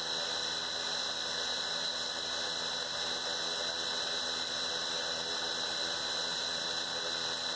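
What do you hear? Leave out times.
Blade Chroma quadcopter's electric motors and propellers spinning on the ground with a steady high-pitched whine, its nearly drained battery leaving too little power to lift off.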